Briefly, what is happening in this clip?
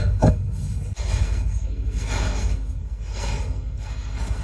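Steady low hum of the ferry carried through the cabin, with a few soft knocks and short rustling noises from movement in the bunk.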